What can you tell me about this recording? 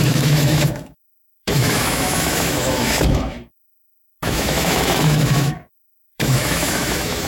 Sound effects > Objects / House appliances
WNDWPlas-Samsung Galaxy Smartphone, CU Double Hung Window, Slide Open, Close Nicholas Judy TDC
A double-hung window sliding open and closed. Recorded at Lowe's.
open, slide